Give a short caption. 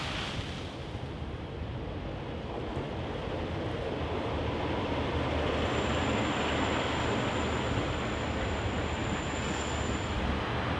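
Waves surging against the sea wall, with wind on the microphone.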